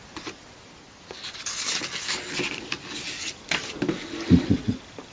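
Paperback picture book handled and closed, its pages rustling faintly, then a click and a few soft knocks as it is set down on a wooden table.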